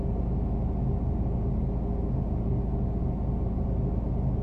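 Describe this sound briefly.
Crane engine running steadily at one constant speed, a low rumble with a fixed hum that does not rise or fall.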